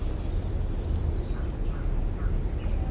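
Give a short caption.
Outdoor ambience.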